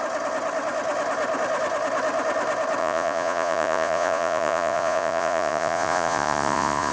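Four-cylinder petrol engine with glue- and epoxy-patched pistons turning over and running for the first time after the repair, with a steady warbling whine over a rhythmic mechanical clatter.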